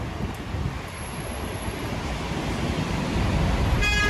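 Petrol flowing from a pump nozzle into a motor scooter's fuel tank: a steady rushing hiss that grows slightly louder toward the end.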